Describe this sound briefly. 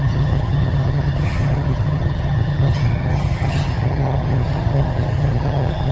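Budapest M4 metro train running through a tunnel, heard from inside the front of the train: a steady heavy rumble of wheels on rail, with thin squealing tones from the wheels now and then.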